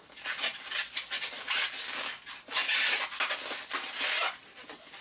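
Inflated latex twisting balloons being handled, rubbing and rustling against hands and clothing in irregular scrapes, the longest and loudest about two and a half seconds in.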